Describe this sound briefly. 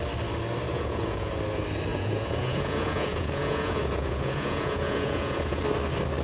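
Ski-Doo Summit snowmobile's two-stroke engine running steadily under the rider, its pitch wavering up and down with the throttle as the sled travels along a snow trail.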